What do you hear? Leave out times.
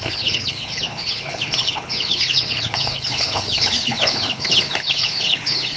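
Chicks peeping in a steady stream of short, falling, high-pitched chirps, several birds calling over one another.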